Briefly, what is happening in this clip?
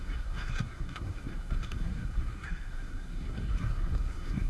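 Wind rumbling on the microphone aboard a fishing boat at sea, with the sea running around the hull and a few sharp clicks or knocks.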